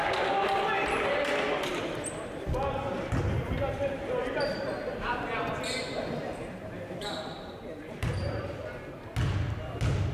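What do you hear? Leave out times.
A basketball bounced on a hardwood gym floor a handful of times, spaced-out single bounces as a shooter dribbles at the line before a free throw.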